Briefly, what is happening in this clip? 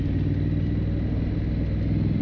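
Triumph Scrambler 900's parallel-twin engine running steadily under way.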